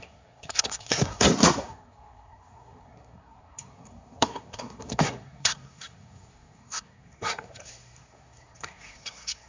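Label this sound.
handling noise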